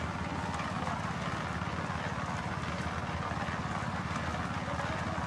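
Concrete mixer running steadily, its drum turning a sand and cement mix for foundation concrete.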